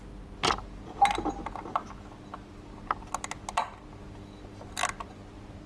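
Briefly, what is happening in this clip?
Hand socket ratchet clicking and metal tools clinking in scattered short clusters while working a bolt on the pulley, over a steady low hum.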